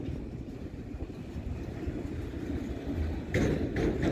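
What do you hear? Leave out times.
Freight train of enclosed autorack cars rolling past close by.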